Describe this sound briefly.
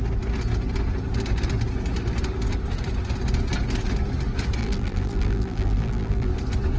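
John Deere tractor's diesel engine running steadily under way, heard from inside the cab, with occasional short clicks and rattles.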